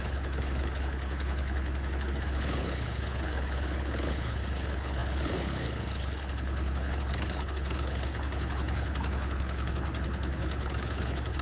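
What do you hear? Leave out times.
New Holland tracked combine harvester's diesel engine running steadily with a strong low hum.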